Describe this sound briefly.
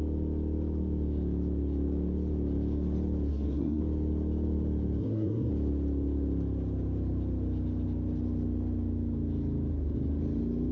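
Polaris RZR Turbo side-by-side's turbocharged engine running steadily while cruising along a dirt trail, heard from the driver's seat.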